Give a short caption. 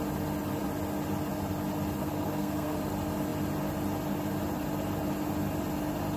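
Bosch Serie 6 8 kg front-loading washing machine (WAT28490NL) in a spin-only cycle set to 1400 rpm, its drum spinning at a steady high speed with the load pinned to the drum wall. The motor and drum make a steady hum that holds at one pitch without rising or falling.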